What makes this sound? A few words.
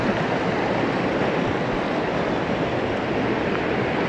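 stream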